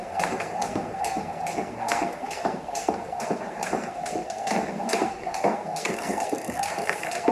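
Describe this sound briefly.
Jump rope skipping on a concrete floor.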